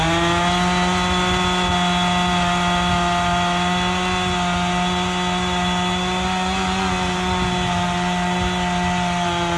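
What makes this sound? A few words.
chainsaw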